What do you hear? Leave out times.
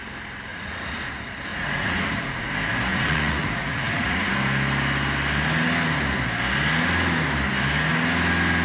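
Mitsubishi Triton's 2.4-litre four-cylinder turbo-diesel running in park, revved up and down over and over and held around 3,000 rpm.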